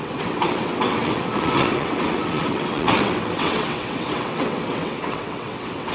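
New York City subway train approaching on an elevated track: a steady rumble of steel wheels on rail, with sharp clacks at uneven intervals as the wheels cross rail joints.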